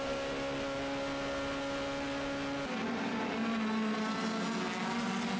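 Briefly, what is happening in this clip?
A racing car's engine heard from inside the cabin, held at high revs with its pitch creeping slowly upward.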